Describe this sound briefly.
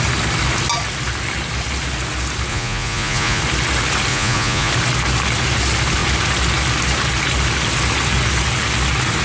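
Soy-sauce glaze bubbling and sizzling in a frying pan on a gas burner: a steady crackling hiss.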